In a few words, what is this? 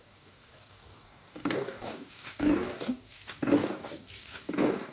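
pig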